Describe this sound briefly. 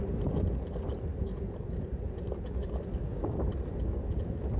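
A 1500 W electric bike's motor whines at a steady pitch over wind buffeting on the microphone.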